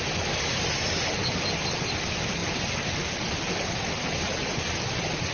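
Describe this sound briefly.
Shallow stream flowing steadily over stones, a continuous rushing water sound, with a few faint, short, high chirps now and then.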